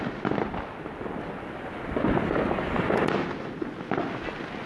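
Firecrackers and fireworks going off: scattered sharp bangs, a run of rapid crackling about two seconds in, and the loudest bang a little after three seconds.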